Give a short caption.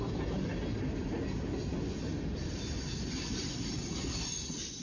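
Freight train cars, covered hoppers and tank cars, rolling past on their steel wheels: a steady rumble and rattle of wheels on the rail.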